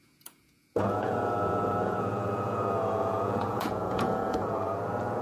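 De'Longhi Magnifica Evo espresso machine running an internal motor after the espresso has stopped pouring, a loud steady hum of about five seconds that starts and stops abruptly. A short high tone follows near the end.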